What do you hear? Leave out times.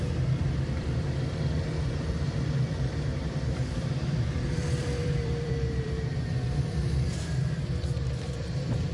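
Car engine and tyre rumble heard from inside the cabin while driving, a steady low rumble with the engine note slowly rising and falling as the car slows and picks up speed.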